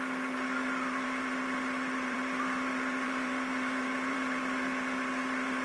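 Steady electrical hum with a constant low tone and a few fainter tones above it, over an even hiss: the background noise of a home voice recording, with no speech.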